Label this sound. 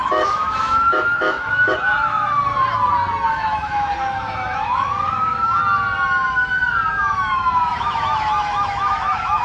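siren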